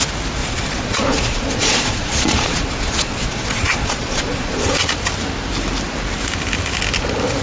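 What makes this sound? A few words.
sponge tearing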